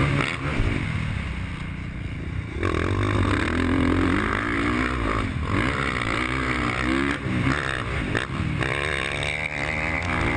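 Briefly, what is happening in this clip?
Dirt bike engine heard close from the rider's helmet camera, revving hard up and down as the throttle is worked through the turns.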